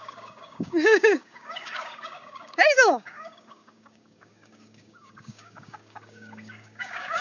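Farmyard poultry calling: a short warbling call about a second in, and a longer run of warbling chatter near the end.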